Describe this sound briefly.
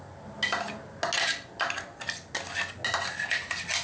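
Spatula scraping and knocking inside a stainless-steel mixer-grinder jar as thick blended masala paste is scraped out into a pot. It comes as irregular clusters of sharp clicks and scrapes.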